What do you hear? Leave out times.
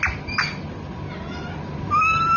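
Rose-ringed parakeet making a quick series of short, sharp chirps.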